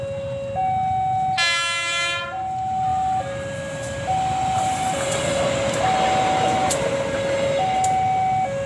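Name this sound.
crossing alarm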